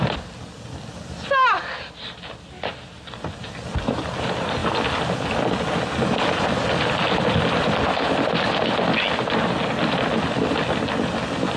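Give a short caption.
A troop of cavalry horses riding off: a steady rushing noise of hooves on a dirt track.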